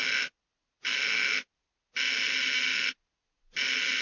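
A mechanical relay wired as a NOT gate with its output fed back to its own coil, buzzing as its contacts chatter in self-oscillation. It comes in four bursts of half a second to a second each, with short silences between them.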